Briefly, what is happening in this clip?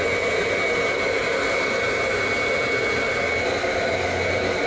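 Small handheld hair dryer running steadily, blowing air with a steady high whine from its motor, aimed at long hair.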